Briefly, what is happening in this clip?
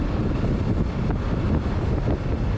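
Steady wind rush over the microphone of a moving Kawasaki Z650 motorcycle, with its parallel-twin engine running underneath at an even pace and no revving.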